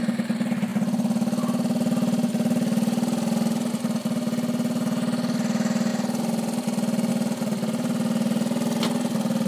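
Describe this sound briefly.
1973 Honda C50's 49cc four-stroke single-cylinder engine idling steadily.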